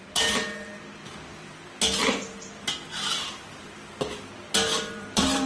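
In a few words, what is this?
spatula and pot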